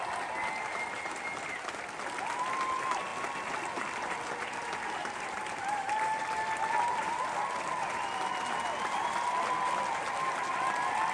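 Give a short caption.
Theatre audience applauding steadily, with scattered voices whooping and cheering over the clapping.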